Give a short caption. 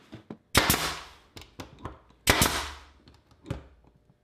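A nail gun firing nails into wood trim.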